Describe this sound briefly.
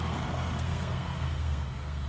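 A road vehicle passing by.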